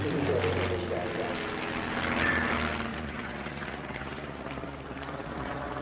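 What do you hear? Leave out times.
Two single-engine propeller aerobatic planes flying over in close formation, their engines droning steadily.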